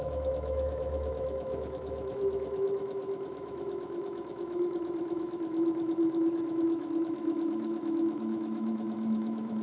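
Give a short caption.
Domestic sewing machine stitching in free-motion quilting, its motor whirring at a speed that keeps changing.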